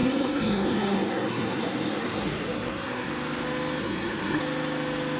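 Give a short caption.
Fairground ride machinery running with a steady engine-like hum and a constant tone.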